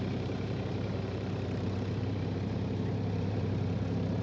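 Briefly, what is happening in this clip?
Heavy engine running at a steady speed: a deep, even hum over a broad rumble.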